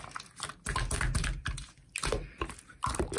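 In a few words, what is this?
slime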